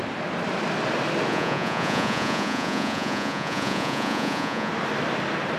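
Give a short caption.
Go-kart engines running on an indoor karting track: a loud, steady engine noise from several karts in a large hall.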